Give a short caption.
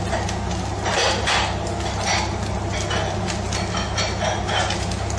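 Kitchen dishes and utensils clattering as they are handled: a few sharp knocks.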